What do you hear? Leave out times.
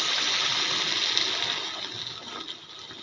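Marinated chicken pieces sizzling hard in hot oil as they go in for deep-frying.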